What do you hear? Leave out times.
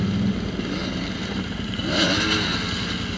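Off-road vehicle engine idling steadily, revved up in short swells several times.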